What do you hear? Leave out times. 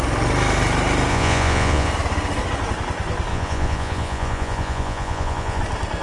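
Royal Enfield Himalayan's single-cylinder engine running with an even, steady beat.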